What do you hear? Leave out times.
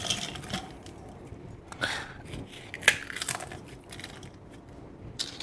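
Potato chips being crushed by hand and dropped into the plastic bowl of a food processor.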